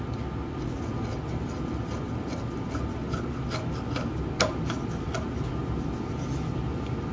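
Screwdriver turning small screws into the retainer plates of a Linotype knife block: faint scattered metal ticks and clicks, with one sharper click about four and a half seconds in, over a low steady hum.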